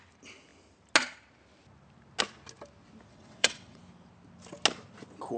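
Sledgehammer driving a wooden stake into the ground: five heavy blows, evenly spaced about a second and a quarter apart.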